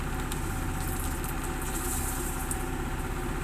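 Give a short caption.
A boat's engine running steadily.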